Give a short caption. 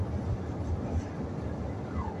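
Buenos Aires Subte Line E train heard from inside the car while it runs through the tunnel: a loud, steady rumble of wheels on rail.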